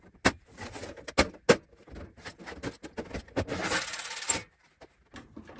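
Clicks, clinks and knocks from handling the casing of an all-in-one diesel heater as its cover is taken off, with a brief scraping rush about four seconds in.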